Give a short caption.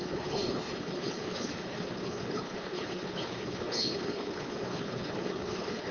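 Sewing machine running steadily as fabric is stitched.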